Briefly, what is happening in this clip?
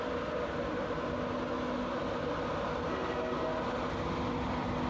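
Class 91 electric locomotives standing at the platform with their equipment running, a steady hum carrying a low droning tone.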